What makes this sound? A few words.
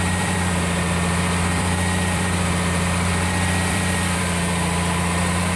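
truck engine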